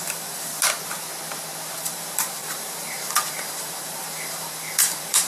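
Small sharp clicks and taps of a screwdriver and screws against a Compaq laptop's metal keyboard plate and plastic case, about six scattered over a few seconds, over a steady low hum.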